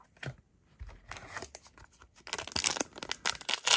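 A foil trading-card booster pack wrapper crinkling and being torn open, the crackle growing denser and louder over the last second and a half. A few light clicks come first.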